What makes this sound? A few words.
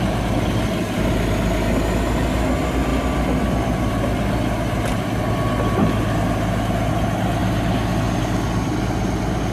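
bulldozer engine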